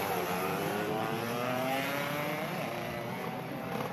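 Two-stroke 115 cc racing motorcycle engines revving, one rising steadily in pitch for about two seconds as it accelerates away.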